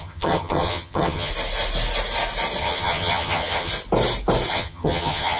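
Marker pen writing on a large paper sheet fixed to a wall: faint scratching of the felt tip on paper, with a few short, louder strokes here and there.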